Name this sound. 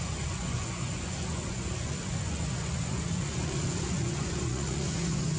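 vehicle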